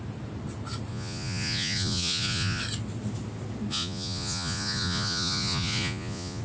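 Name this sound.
knife sharpening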